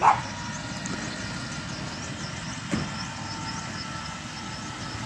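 Helicopter sitting on the ground with its turbine still running: a steady low rumble with a faint whine. A dog barks once about half a second in.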